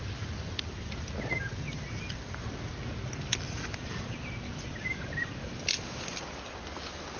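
Dry brushwood being gathered: a few sharp cracks of dry twigs, the loudest just before the middle and a cluster near the end, over a steady low rumble, with a few short bird chirps.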